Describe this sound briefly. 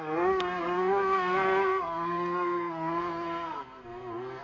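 Dirt bike engine revving hard under load on a hill climb, its pitch rising and falling with the throttle.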